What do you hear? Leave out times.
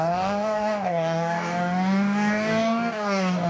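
Volkswagen Golf rally cars' engines revving hard, the pitch climbing through each gear and dropping sharply at every shift, several cars heard in turn.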